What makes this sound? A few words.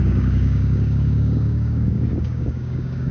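car engine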